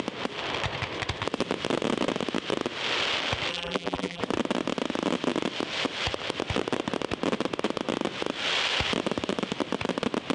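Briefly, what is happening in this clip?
Aerial fireworks display.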